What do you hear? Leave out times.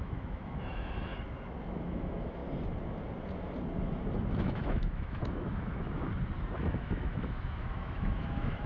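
Wind rushing over a bicycle-mounted camera with tyre noise on the pavement while riding down a street.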